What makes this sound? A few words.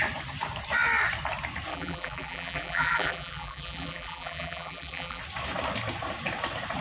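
pan lid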